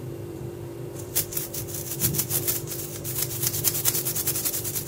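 Toothbrush bristles scrubbing a plastic dishwasher filter crusted with limescale: faint, quick, repeated brushing strokes that begin about half a second in.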